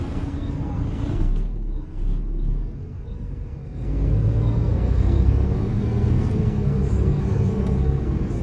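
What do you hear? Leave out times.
Volvo B7TL bus's six-cylinder diesel heard from inside the bus.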